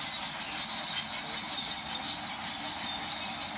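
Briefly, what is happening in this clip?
Tracked heavy machine working: its steel crawler tracks squeal and clank over a steady diesel engine, and the noise grows gradually louder.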